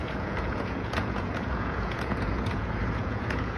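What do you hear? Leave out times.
Model train running along its track: a steady rumble with irregular sharp clicks, typical of wheels passing over the rail joints.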